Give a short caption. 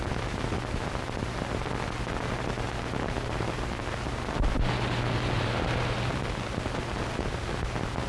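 Background noise of an old film soundtrack: a steady hiss with a low hum and scattered crackles and pops.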